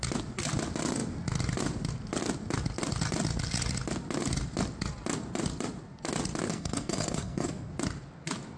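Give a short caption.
Fireworks display.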